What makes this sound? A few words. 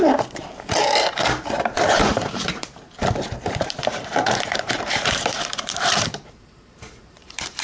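cardboard box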